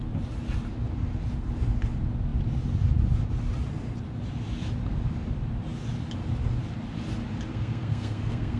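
Damp microfiber cloth wiping along a car door's belt-line weatherstrip channel: faint, irregular rustling and rubbing over a steady low background hum.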